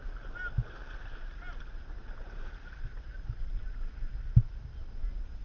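Dragon boat crew paddling: paddle blades splashing into the water, with a few dull knocks and a steady low wind rumble on the microphone.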